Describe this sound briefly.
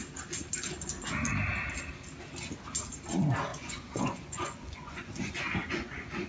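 A German Shepherd and a small white-and-brown dog play-fighting.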